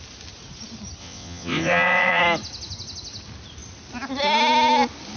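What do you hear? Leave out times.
Zwartbles lambs bleating: a string of about five wavering calls with short pauses between them.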